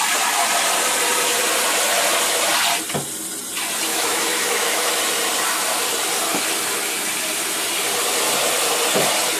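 Water running from a hand-held shower head into a bathtub, in two spells: it starts just after the beginning, breaks off briefly about two and a half seconds in, then runs again until about nine seconds in.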